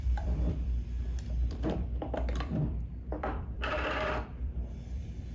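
Small hard objects clinking and tapping several times, with a short rushing noise about three and a half seconds in, over a low steady hum.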